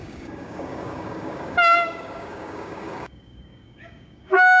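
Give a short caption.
A string of train horn blasts from several different trains, one after another: the Rp1 'attention' warning signal (sygnał baczność) that Polish train drivers sound.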